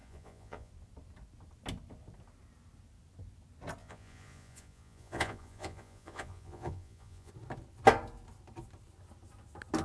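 Scattered light clicks and taps of a wrench and nut driver working on hose fittings and a hose clamp, with a sharper knock about two-thirds of the way through.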